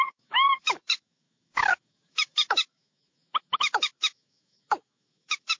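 Recorded calls of common moorhen and watercock mixed together. Two longer arched notes open it, a falling call follows about one and a half seconds in, and then come clusters of short, quick notes separated by brief gaps.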